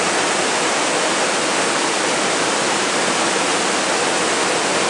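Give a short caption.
Waterfall cascading over tiered rock ledges, a steady, unbroken rush of falling water.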